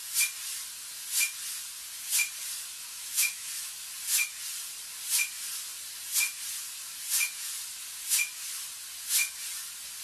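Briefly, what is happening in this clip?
Wire brushes swept in continuous circles on a coated drum head, a steady swish that swells and eases with each beat as pressure is put on the brushes.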